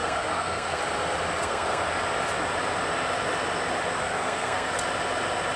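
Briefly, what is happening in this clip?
Norfolk Southern diesel locomotives running steadily as they haul a track geometry train slowly past.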